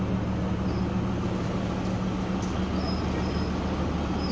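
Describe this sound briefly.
Narrow-gauge NDM6 diesel locomotive's engine running with a steady throbbing hum as the locomotive moves slowly along the track up to its coach.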